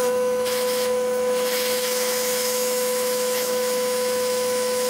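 Hot air rework station blowing over a circuit board to reflow the solder under a freshly placed chip: a steady whine with a hiss of air.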